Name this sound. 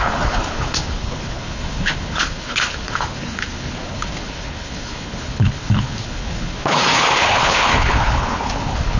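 rifle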